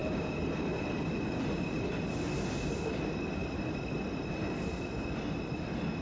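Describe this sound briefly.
New York City Subway trains moving through an underground station.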